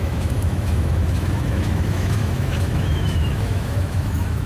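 Busy street ambience: a steady low rumble, like passing traffic, with faint background voices and a few light clicks.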